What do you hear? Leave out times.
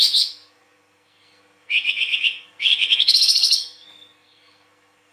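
Caged flamboyan songbird singing in full voice (gacor).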